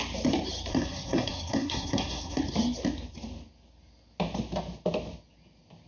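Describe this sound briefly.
Hand-held mister spraying water into the Rio pump's inlet in quick short spurts, to reprime the pump and drive the air out of its chamber.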